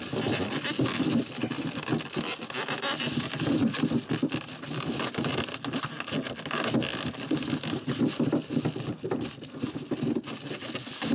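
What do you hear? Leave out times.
Continuous irregular rustling, crinkling and scraping as a hand and sleeve work inside an RV underbelly against foil bubble insulation and plastic water lines, reaching up to loosen the nut on the shower drain fitting.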